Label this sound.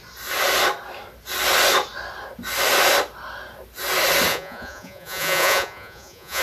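blowing breath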